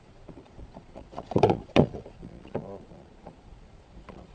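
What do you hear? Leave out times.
Scattered hollow knocks and thumps on a fishing kayak's hull as the paddle and gear are handled.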